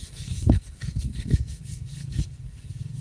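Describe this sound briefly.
Hands rubbing and packing damp soil around plastic pipe ends set in an earth bank, with a few dull thumps.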